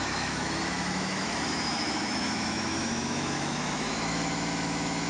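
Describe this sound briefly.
Detroit Diesel Series 60 12.7-litre inline-six turbo diesel running on a test stand, a loud steady run.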